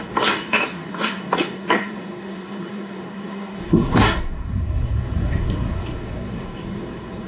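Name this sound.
kitchen knife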